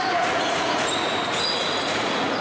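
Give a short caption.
Basketball game on a hardwood court in an echoing sports hall: the ball bouncing and players' sneakers squeaking, over a steady din of voices.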